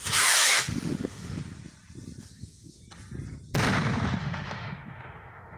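A firework rocket lifts off with a loud whoosh lasting about half a second, then bursts overhead with a sharp bang about three and a half seconds in. The noise of the burst echoes and fades over the next couple of seconds, over a steady low rumble.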